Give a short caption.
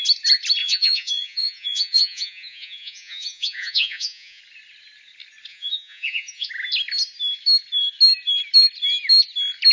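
Songbirds singing: a busy mix of chirps, trills and whistled notes, with runs of quick repeated notes.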